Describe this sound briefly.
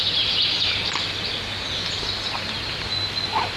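Birds chirping steadily in the background, with a dozen or so short knocks and rustles scattered through it from rope being handled and threaded through the eyelets of a camouflage tarp.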